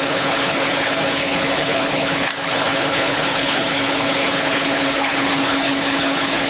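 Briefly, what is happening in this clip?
Hydraulic board edger running steadily with a constant hum and high whine, boards being fed through and sawn along their edges, with a few short knocks along the way.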